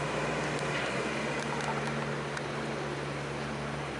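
Steady hum of running machinery, a constant low drone with a few faint ticks over it.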